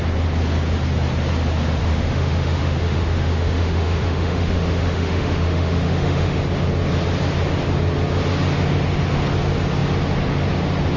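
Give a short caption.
Motorboat engine running steadily at speed while towing, its low drone mixed with wind buffeting the camera microphone and the rush of the churning wake.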